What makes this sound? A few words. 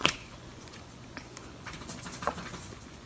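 crunching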